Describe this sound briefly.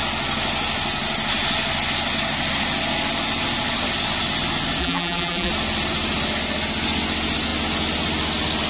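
Band sawmill running steadily, its blade cutting lengthwise through a joar (Siamese cassia) log.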